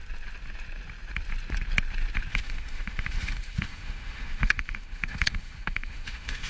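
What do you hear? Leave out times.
Mountain bike riding over a snow-covered trail, picked up by a camera mounted on the bike: the tyres rolling through snow with a steady low rumble, and many short clicks and knocks as the bike rattles over bumps.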